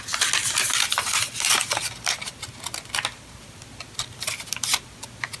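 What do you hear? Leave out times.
Origami paper being folded and creased by hand: irregular rustling and crinkling with sharp little clicks as the folds are pressed flat.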